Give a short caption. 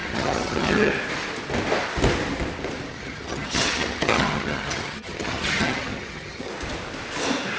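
Full-contact karate sparring: irregular thuds of punches and kicks landing on the opponent's body and gi, with feet on the tatami and short shouts.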